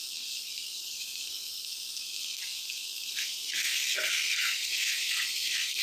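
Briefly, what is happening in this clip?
Onion-tomato masala sizzling steadily in a nonstick pan.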